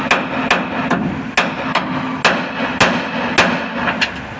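Hammer blows on a truck propeller shaft's universal joint, knocking the joint out: about ten sharp metal strikes at an uneven pace of roughly two a second.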